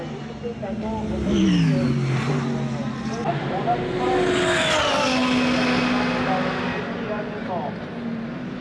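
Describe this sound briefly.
SUPER GT race cars passing one after another at racing speed, engines at high revs.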